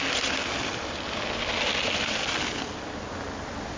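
A mountain bike rides past on a dirt road, its tyres hissing on the loose dirt. The sound swells about two seconds in, then fades.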